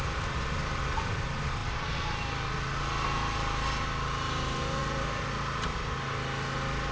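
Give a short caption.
Small gasoline engine of a Graco line-striping machine running steadily at an even speed.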